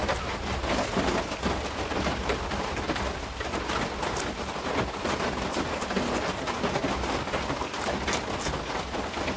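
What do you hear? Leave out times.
Close-up eating sounds: fingers squishing and mixing rice, noodles and curry on a plate, and open-mouthed chewing, with many small clicks and smacks going on without a break.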